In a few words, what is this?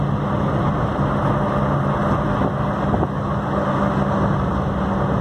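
car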